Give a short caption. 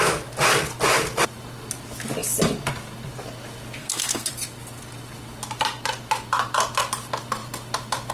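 Irregular scraping and tapping against a ceramic crock pot as oatmeal gel is scraped out of a glass measuring cup and stirred into raw soap batter, in short clusters of clicks with pauses between.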